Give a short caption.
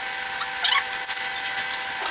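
Wooden spoon stirring vegetables in a frying pan.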